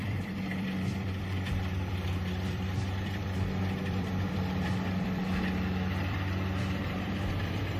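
Kubota DC-70 combine harvester's diesel engine and threshing machinery running steadily under load while cutting rice, a loud, even mechanical hum.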